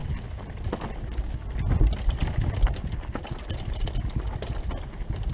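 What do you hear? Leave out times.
A Rockrider 540S mountain bike rolling fast down a dirt singletrack: its tyres rumble over the ground and the bike rattles and clicks over the bumps.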